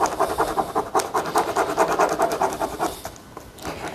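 Quick back-and-forth rubbing over a sheet of paper laid on drawing paper, burnishing to transfer a pencil drawing: a fast run of short scratchy strokes. It pauses briefly about three seconds in and starts again near the end.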